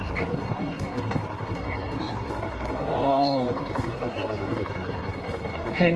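Motorcycle running at low speed on a dirt track, heard from a camera on the rider, a steady engine and road noise. A brief voice sounds about halfway through.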